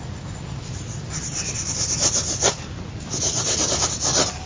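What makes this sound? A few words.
pencil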